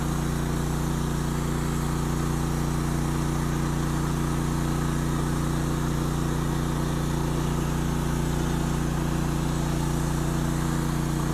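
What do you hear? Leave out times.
Norwood LM29 band sawmill's gas engine idling.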